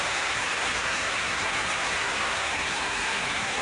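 Fountain jets splashing steadily into their basin.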